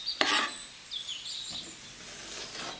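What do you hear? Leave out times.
Chef's knife chopping raw potatoes on a plastic cutting board: a series of sharp, irregular knocks.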